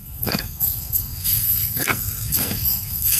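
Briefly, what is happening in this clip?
Copper pipe and steel pliers clinking and knocking on brick pavers as the freshly soldered fitting is handled: a scattering of sharp metallic clanks.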